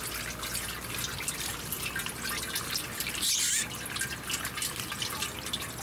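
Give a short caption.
Pumped water from a porcelain garden fountain trickling and dripping steadily into its bird bath basin.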